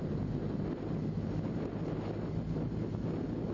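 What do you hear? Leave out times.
Yamaha TDM 850 parallel-twin motorcycle engine running under way, heard from on board, its note rising and falling with the throttle over steady wind rush.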